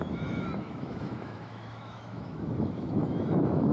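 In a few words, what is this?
wind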